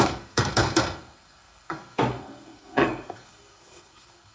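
Wooden spoon scraping and knocking against a stainless-steel sauté pan while stirring sliced mushrooms and garlic. There are about eight sharp strokes in the first three seconds, then the stirring eases off over a faint sizzle of frying.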